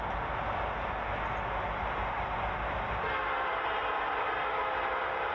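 CN freight locomotive's multi-chime air horn sounding one long steady blast, starting about halfway through, over the steady noise of the approaching train.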